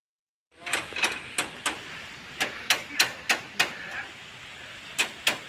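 Silence for about a second, then a series of sharp, irregular knocks, roughly two a second, over steady building-site background noise.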